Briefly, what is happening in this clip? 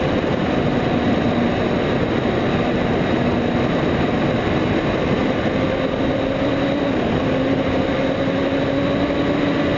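Motorcycle engine running under way at steady road speed.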